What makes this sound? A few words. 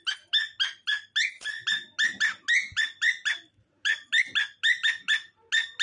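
cockatiel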